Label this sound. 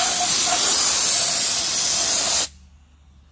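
soda blaster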